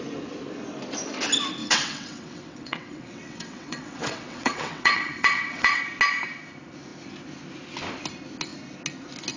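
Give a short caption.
Blacksmith's hammer striking a glowing steel bar on an anvil: irregular blows.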